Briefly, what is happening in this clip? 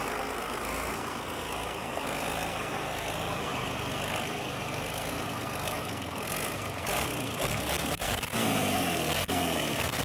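Freshly overhauled Caterpillar 3306 six-cylinder diesel engine running on a stand just after its first start, with its valve cover off.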